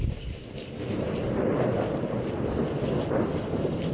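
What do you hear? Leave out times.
Thunderstorm.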